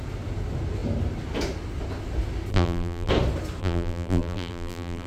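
People walking with rolling luggage through a ship's boarding gangway: a steady low rumble with four sharp knocks spread through the middle of the stretch.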